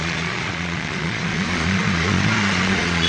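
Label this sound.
traffic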